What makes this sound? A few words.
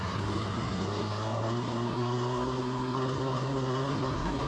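race car engine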